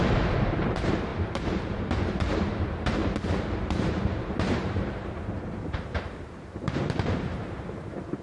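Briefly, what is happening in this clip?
Daytime aerial fireworks.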